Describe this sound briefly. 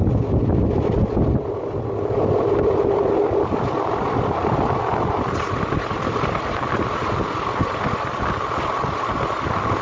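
Steady running noise of a moving passenger train heard from an open coach doorway, with wheels on the rails and rushing air.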